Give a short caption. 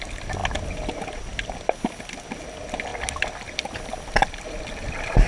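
Muffled underwater sound through an action camera's housing.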